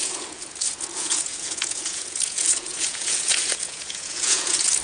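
Dry leaf litter and loose soil rustling and crunching in irregular scrapes while a dug hole is worked, growing louder near the end.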